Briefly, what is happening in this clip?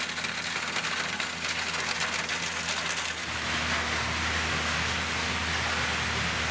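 A diesel rail track-maintenance machine working along the line.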